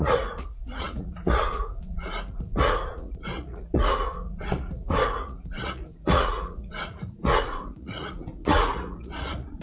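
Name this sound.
breathing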